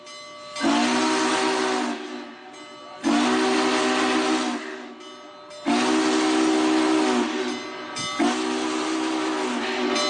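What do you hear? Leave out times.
Union Pacific 844, a 4-8-4 steam locomotive, blowing its steam whistle in five loud blasts with short gaps between them, each a chord of several tones over steam hiss. After the last blast a softer steady hiss carries on.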